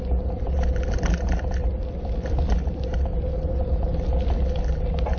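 Bicycle tyres rolling over a packed gravel trail: a steady low rumble with a dense, irregular crackle of small stones under the tyres, and a steady hum underneath.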